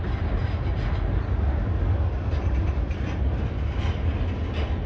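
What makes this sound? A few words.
freight train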